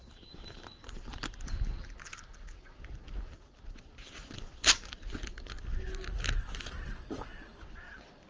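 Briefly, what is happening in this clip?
Footsteps scuffing and crunching along a dirt track.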